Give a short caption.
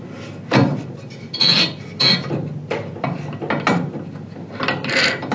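Bandsaw rip fence being micro-adjusted square to the blade and locked off on its rail.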